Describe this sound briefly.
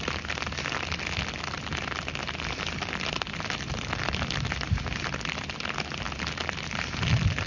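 Steady rain falling, a dense patter of drops hissing on wet ground and water.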